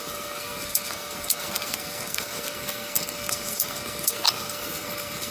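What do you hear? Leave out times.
Scattered sharp clicks and taps of a kitchen knife and hands working pie dough strips on a tiled countertop, over a steady faint hum.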